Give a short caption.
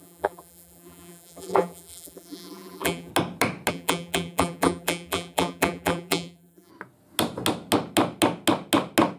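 Hammer tapping on a hardwood block to drive a greased bearing into a lathe live centre's housing.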